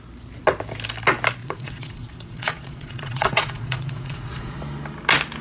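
Tarot cards being handled on a table: a handful of sharp snaps and taps, the loudest about five seconds in.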